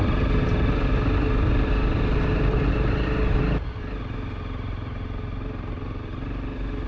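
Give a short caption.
Honda CRF250 Rally's single-cylinder four-stroke engine running steadily as the bike rides along a rough bush track.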